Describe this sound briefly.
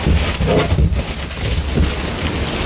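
Rustling and handling noise with several soft knocks and thumps, as the hinged bed platform of a travel trailer is lifted to open the storage underneath.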